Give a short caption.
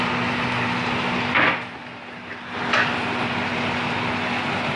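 Stir-frying in a steel wok: a steady hiss with a low hum under it, broken by a few sharp knocks of the metal spatula against the wok.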